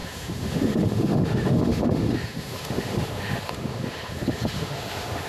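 Small waves washing onto a pebble shore with an irregular rattling hiss, swelling a second or two in and then easing, with wind rumbling on the microphone.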